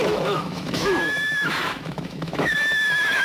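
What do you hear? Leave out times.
Horses whinnying.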